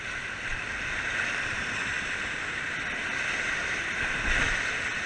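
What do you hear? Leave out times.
Fast whitewater rushing steadily past a kayak running a rapid on a river in spate, with a few short low thumps and splashes of water hitting the boat.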